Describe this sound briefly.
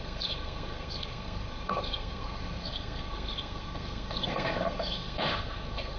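Wooden blocks knocking and clattering against each other and the wood as they are handled.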